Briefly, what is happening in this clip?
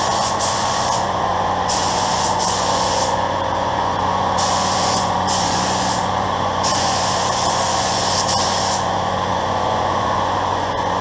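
Pro-Tek 4000 HVLP spray gun hissing as it lays base coat at about 28.5 psi.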